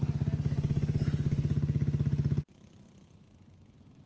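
ATV engine running hard close to the microphone, with rapid, even firing pulses. About two and a half seconds in it drops suddenly to a much fainter ATV engine heard from a distance.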